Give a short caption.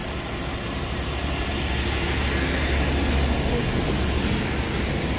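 Steady rush of wind and road noise from a moving vehicle.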